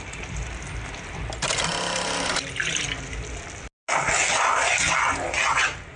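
Metal spoon stirring and scraping thick spinach curry in a metal kadai, clattering against the pan from about four seconds in. Before it, a brief pitched sound about one and a half seconds in, over a faint steady hiss.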